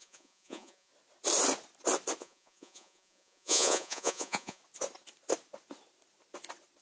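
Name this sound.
noodle slurping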